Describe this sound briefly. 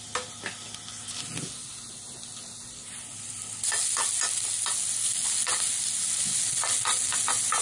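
Diced tomatoes and bell peppers frying in oil in an electric skillet.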